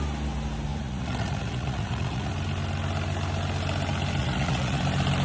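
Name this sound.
tractor engine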